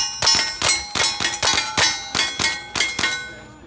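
Rapid rifle fire from two shooters at steel plate targets, each shot followed by the ring of a hit plate, about four a second. The firing slows and the ringing dies away near the end.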